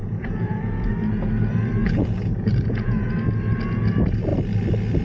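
Steady low rumble of wind buffeting the microphone and tyres rolling on the road during a bicycle ride. Faint held tones come and go a few times over the top.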